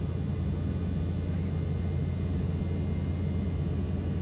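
Cabin noise inside an Embraer 195 jet airliner: a steady low rumble of the turbofan engines and airflow, even and unbroken.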